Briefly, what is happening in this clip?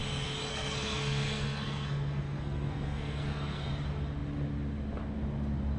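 A motor engine running steadily close by with a low hum, over street noise.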